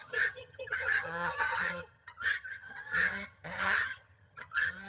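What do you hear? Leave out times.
Domestic geese honking over a mixed poultry flock, with chickens calling among them.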